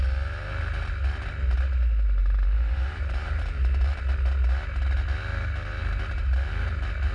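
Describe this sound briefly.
Simonini Mini 2 two-stroke paramotor engine and propeller being revved on the ground, its pitch wavering up and down rather than holding steady; the engine will not perform well at full throttle.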